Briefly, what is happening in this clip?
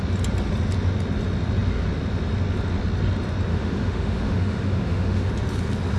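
Metal tongs clicking a few times against bamboo skewers and the wire grate of a charcoal grill, over a steady low rumble and hum.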